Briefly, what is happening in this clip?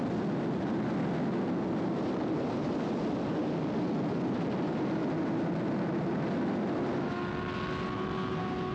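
Kawasaki ZX-10R sportbike engine running under way at a steady road speed, its pitch drifting slowly up and down with the throttle, over a constant rush of wind noise.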